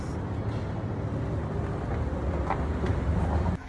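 A steady low rumble of background noise cuts off abruptly shortly before the end.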